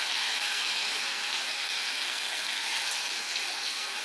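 Hot oil sizzling steadily in a saucepan, frying onion with a freshly added green ginger-garlic and chilli paste: an even hiss with a faint crackle now and then.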